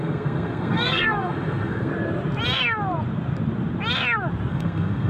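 A frightened stray kitten meowing four times, about one and a half seconds apart; each cry rises briefly, then falls away. These are repeated distress cries from a kitten that is hiding and afraid of being handled.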